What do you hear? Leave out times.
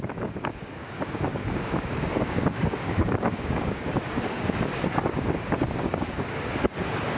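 Wind buffeting the microphone over choppy sea, mixed with the steady rushing of a Boeing Jetfoil 929-100 hydrofoil running foilborne at high speed and throwing spray.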